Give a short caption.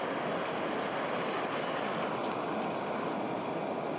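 Steady rushing and churning of fast tidal-race water at a spring flood tide.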